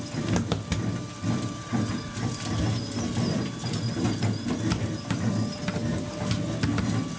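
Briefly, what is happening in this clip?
Steady low rumble of the boat's Detroit Series 60 diesel engine running, with hiss of wind and water over it and scattered small knocks on deck.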